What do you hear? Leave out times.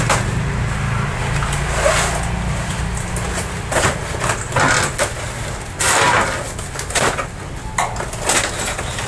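A hand-lever veneer cutter chopping through dry waste veneer sheets.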